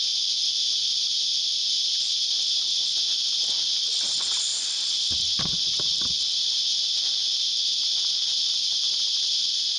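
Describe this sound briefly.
Cicada chorus: a loud, steady, unbroken high-pitched drone.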